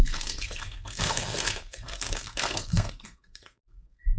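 A trading-card pack's wrapper being torn open and crinkled by hand: several rustling, crackling bursts over about three seconds, then quieter.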